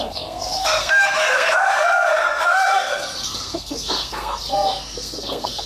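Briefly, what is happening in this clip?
Fighting-breed roosters (Vietnamese gà nòi) crowing again and again, about five long crows with quieter calls in between.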